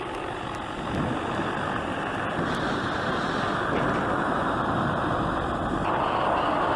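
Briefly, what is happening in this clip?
Helicopter noise heard from right beneath it, from a lineman suspended on a line below the aircraft.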